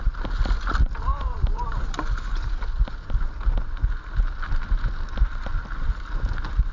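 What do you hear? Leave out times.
Mountain bike ridden fast over a forest dirt trail: a steady rumble of wind and trail vibration on the microphone.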